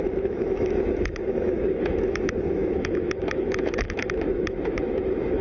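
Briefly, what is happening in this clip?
Racing road bicycle at speed, heard from a bike-mounted action camera: steady rushing wind and tyre noise.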